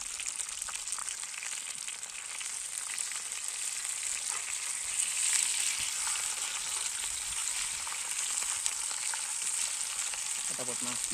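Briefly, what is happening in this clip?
Masala-coated whole fish shallow-frying on a flat iron pan, a steady sizzle.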